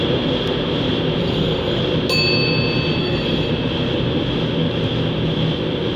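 NS Mat '64 electric train running with a steady rumble and hiss as it pulls into an underground station on arrival. About two seconds in, a sudden high metallic ring fades out over a second or so, and a brief squeal comes near the end.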